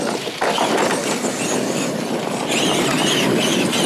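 Radio-controlled monster trucks running on a dirt track: electric motors and gears whining over tyre noise on dirt, with a sharp knock about half a second in. The whine gets louder and higher near three seconds in.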